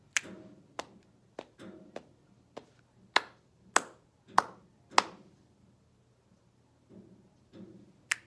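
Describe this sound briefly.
Body percussion by one person.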